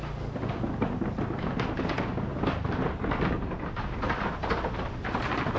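Motorcycle riding over a wooden plank boardwalk: the boards clatter and knock under the tyres in a quick, irregular series, over the low running of the engine.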